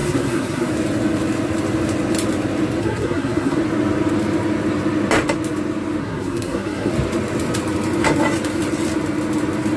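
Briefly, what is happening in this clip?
Kitchen extractor fan humming steadily over the stove, with a few short clunks of cookware against the pan.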